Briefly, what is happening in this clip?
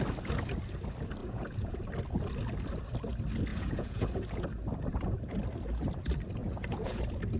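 Steady wind rumble on the microphone, with sea water splashing and churning against the hull and outrigger floats of a small outrigger boat.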